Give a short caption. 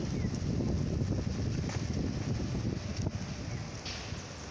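Wind buffeting a handheld camera's microphone in an open city square, a rumbling, gusty noise that rises and falls.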